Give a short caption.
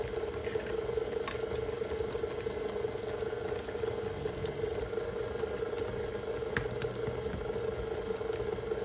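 KitchenAid stand mixer motor running steadily with an even hum, its beater working thick choux pastry dough as eggs go in, with a few faint clicks.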